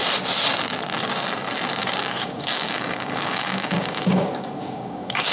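Surgical suction tip drawing blood and fluid out of a dog's opened nasal cavity, a harsh hissing slurp that breaks off briefly about two and a half seconds in and again for about a second near the end.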